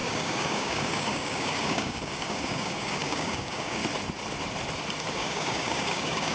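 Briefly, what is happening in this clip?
Water and live carp gushing down a stocking chute and splashing into the lake: a steady, dense rush of splashing water.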